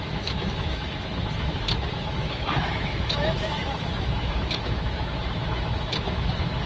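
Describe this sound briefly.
Steady road and tyre noise inside a Toyota Innova Crysta's cabin as it drives on a wet highway in rain.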